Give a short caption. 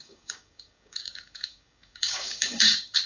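Small metallic clicks and ticks of Marelli distributor parts being handled and fitted by hand as the points insulator block is worked through its hole.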